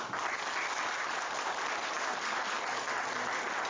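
Audience applauding, starting suddenly and keeping up steadily.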